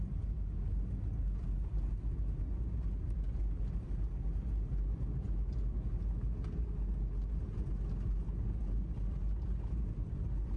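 A car driving, heard from inside its cabin: a steady low rumble of engine and road noise.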